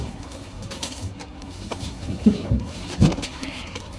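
A few soft knocks and thumps, the loudest about two and a half and three and a quarter seconds in.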